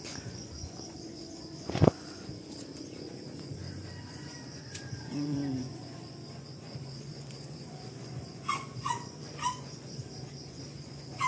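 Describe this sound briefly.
Insects trilling steadily in a high, pulsing chorus.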